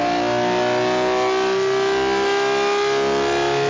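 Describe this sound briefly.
Dual-tone electric air raid siren.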